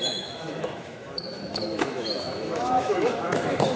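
Trainers squeaking in short high chirps on a sports-hall floor, with a few footfalls and players' voices echoing in the hall; the voices get louder near the end.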